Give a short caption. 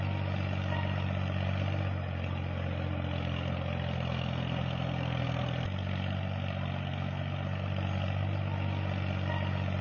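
Tractor engine idling steadily, an engine sound laid over a toy tractor.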